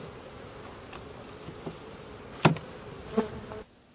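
Honeybees buzzing around an open hive, a steady hum, with two sharp knocks, the louder one a little past halfway and the other shortly after. The buzzing cuts off suddenly just before the end.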